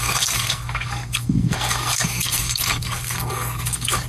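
A person chewing a bite of cheeseburger: faint, scattered mouth clicks and soft crunches over a low steady hum.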